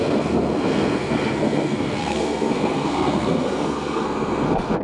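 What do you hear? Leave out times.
Cessna Caravan single-engine turboprop running on the runway.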